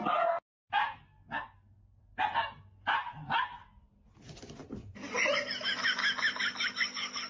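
A dog barks about six times in short, separate barks. About five seconds in, a continuous, fast-pulsing sound starts.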